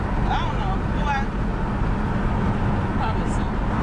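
Steady low rumble of road and engine noise inside the cabin of a moving car, with a voice heard briefly in the first second and a half.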